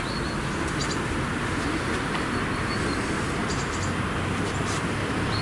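Steady distant city background hum with a few faint, short, high bird chirps scattered through it, and a brief sharp click near the end.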